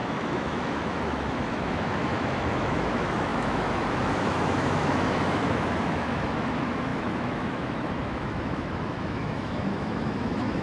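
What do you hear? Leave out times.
Steady city traffic and street noise around a tram stop.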